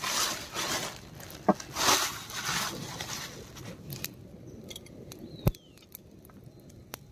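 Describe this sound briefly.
Irregular crackling, rustling and sharp knocks of cooking pots and firewood being handled at a wood-fire hearth.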